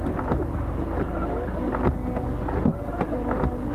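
Off-road 4x4's engine idling, heard from inside the cabin, as a steady low hum with scattered knocks and rattles and one sharp thump about three seconds in.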